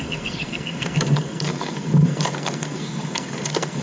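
Small clicks and knocks of handling gear as a handheld fish scale is hooked onto a caught bass, with one louder knock a little after two seconds in. A rapid train of high pips, about eight a second, fades out about a second in.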